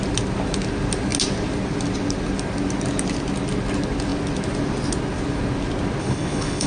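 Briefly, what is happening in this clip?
Sparse small clicks and taps of a boxed collectible figure and its plastic packaging being handled.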